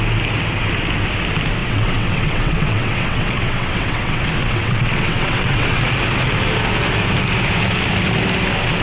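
N-scale model train running along the layout track, picked up by a camera riding on the train: a steady running noise with a low hum underneath.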